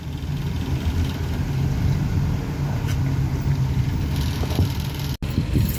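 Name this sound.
traffic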